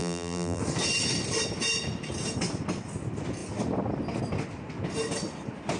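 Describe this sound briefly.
Railroad car's steel wheels squealing against the rails as the train rolls along, over a steady rumble of the moving cars.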